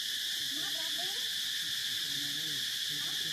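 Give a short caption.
Steady, high-pitched insect chorus.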